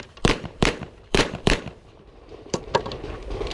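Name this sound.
pistol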